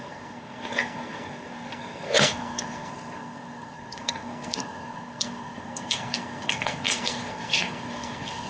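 Paper and card being handled on a tabletop: a soft tap about a second in, a sharper knock about two and a half seconds in, then a scatter of light ticks and rustles over the last few seconds, all faint over a low room hum.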